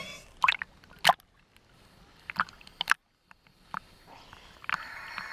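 Seawater sloshing and splashing against an action camera's waterproof housing at the surface, with a string of sharp splashes and knocks. The sound cuts out briefly a little after three seconds.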